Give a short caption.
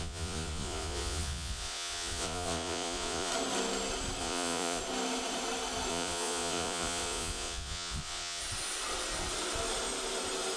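Yato YT-82185 portable band saw running on its lowest speed setting, its blade cutting slowly through a thick steel angle: a steady high motor whine over the rasp of the teeth in the metal.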